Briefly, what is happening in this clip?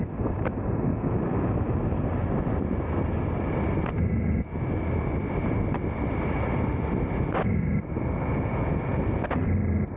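Triumph Tiger 900 GT motorcycle riding along at steady speed: a constant low rumble of engine and road noise with wind rushing over the action camera's microphone.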